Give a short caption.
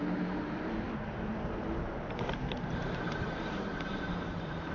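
Steady wind and tyre noise from riding along a paved path.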